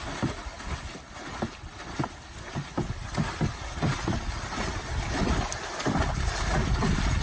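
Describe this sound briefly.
Water splashing and sloshing in a tub as a horse stands in it and paws, in many irregular splashes. After a cut, small birds chirping.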